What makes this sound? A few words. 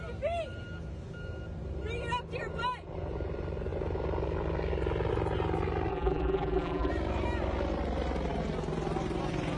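vehicle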